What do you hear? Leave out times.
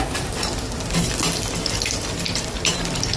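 Semolina-coated potato cutlets deep-frying in refined oil in an aluminium kadhai: a steady sizzle and crackle of bubbling oil. A few sharp clinks come from the metal slotted spoon on the pan as the cutlets are turned.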